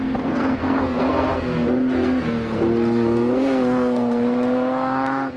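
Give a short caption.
BMW E21 3 Series race car engine revving hard up a hill-climb course.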